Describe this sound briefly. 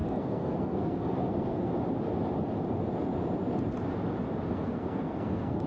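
Steady road and wind noise from a Nissan Leaf electric car cruising on an expressway: an even tyre and wind rush with no engine sound, holding level throughout.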